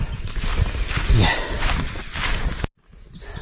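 Footsteps walking over grass and dry leaf litter, a steady run of steps with the camera body-mounted and jostling. The sound cuts off abruptly a little before the end.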